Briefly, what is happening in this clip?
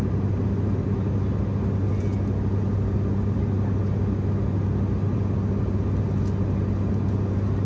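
Cabin noise of an ATR 72-600 turboprop in cruise: a loud, steady, deep drone from its propellers and engines that holds one pitch throughout, over an even rush of air noise.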